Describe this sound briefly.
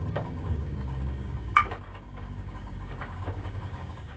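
Two Beko front-loading washing machines tumbling their loads on a delicate wash: drum motors humming steadily while water and suds slosh in the drums.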